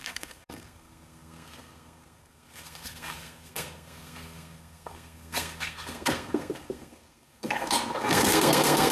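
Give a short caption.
A few faint handling knocks.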